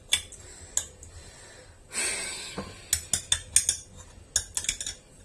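Green olives picked by hand from a glass jar and dropped one by one into a ceramic bowl: irregular small clicks and clacks of olives on the bowl and fingers against the jar, bunched together near the middle. A short breathy hiss comes about two seconds in.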